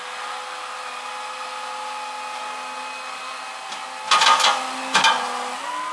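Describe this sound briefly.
Idling engine of a rollback tow truck, a steady low hum.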